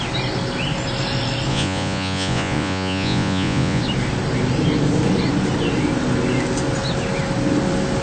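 Outdoor ambience: small birds chirping now and then over a steady low background noise.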